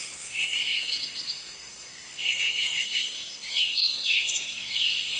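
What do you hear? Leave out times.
Several small birds chirping in quick, dense bursts of short high notes.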